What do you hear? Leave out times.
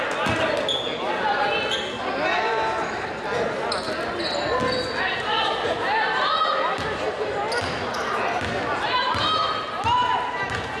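Many overlapping voices of spectators and players, none clear enough to make out, echoing in a large gymnasium, with a basketball bouncing on the hardwood floor.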